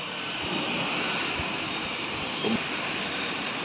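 Steady urban background noise, an even hum and hiss with no voices, and one faint knock near the end.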